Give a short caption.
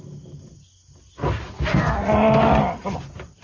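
A man grunting and groaning with effort in several strained bouts.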